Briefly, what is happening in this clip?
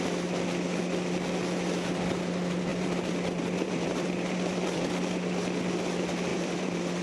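Motorcycle engine holding a steady drone at constant cruising speed, with wind rushing over the microphone.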